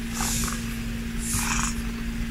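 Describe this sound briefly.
Sphynx cat purring steadily as it rubs its head against a hand.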